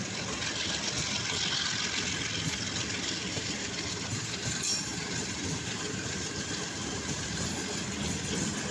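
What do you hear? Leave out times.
Passenger coaches of a departing express train rolling past, their steel wheels running on the rails in a steady rumble and clatter.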